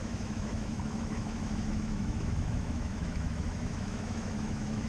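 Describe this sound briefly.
Boat engine running steadily at low speed, a constant low hum.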